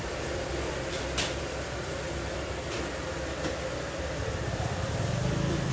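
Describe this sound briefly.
Machine engine running steadily at a sawmill, a low rumble with a constant hum.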